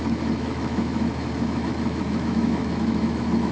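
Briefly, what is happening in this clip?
Cummins ISC inline-six diesel engine of a 1999 NovaBus RTS transit bus, heard on board, running with a steady note.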